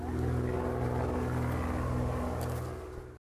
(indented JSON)
{
  "title": "Anholt, Danmark - Plane passing",
  "date": "2012-08-20 09:40:00",
  "description": "The recording is made by the children of Anholt School and is part of a sound exchange project with the school in Niaqornat, Greenland. It was recorded using a Zoom Q2HD with a windscreen.",
  "latitude": "56.70",
  "longitude": "11.56",
  "altitude": "7",
  "timezone": "Europe/Copenhagen"
}